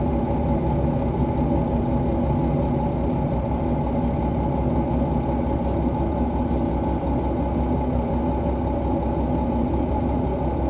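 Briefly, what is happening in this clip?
KiHa 120 diesel railcar's engine idling steadily at a constant pitch.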